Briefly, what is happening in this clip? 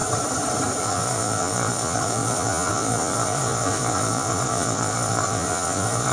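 Gas canister stove burner running with a steady hiss under a stainless steel Esbit coffee maker as the water heats toward brewing.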